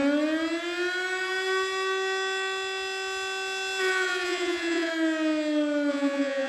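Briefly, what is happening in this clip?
Civil-defence siren on a fire-station roof sounding the 'Alarm' signal of a civil-protection test: a rising and falling wail.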